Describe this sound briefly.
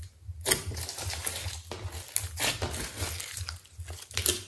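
Glossy foam slime being stretched, folded and squeezed by hand.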